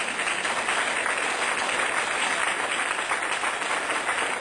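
Audience applauding: many hands clapping together, steady and loud, without a pause.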